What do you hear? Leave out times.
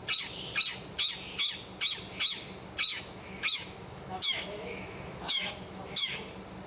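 Long-tailed shrike (cendet) singing hard.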